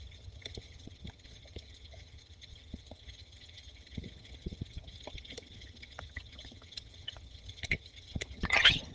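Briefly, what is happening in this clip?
Underwater sound picked up by a diving camera during a spearfishing dive.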